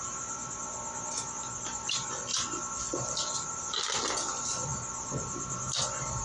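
Biting and chewing steamed sweet corn on the cob: a few short, sharp clicks as kernels are bitten off, a cluster of them about four seconds in, with soft chewing between.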